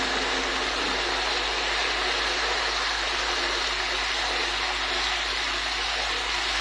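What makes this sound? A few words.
frying meat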